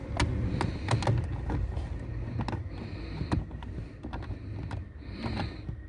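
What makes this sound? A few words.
screws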